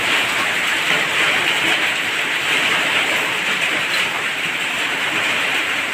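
Heavy downpour of rain mixed with hailstones pelting a road: a loud, dense, steady hiss.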